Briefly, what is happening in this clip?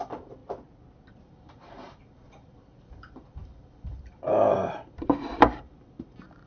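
Scattered knocks and clicks of someone moving about off-camera.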